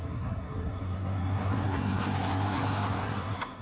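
A fire ladder truck and a car driving past on the road: engine hum and tyre noise swelling to a peak about two seconds in, then fading out quickly at the very end.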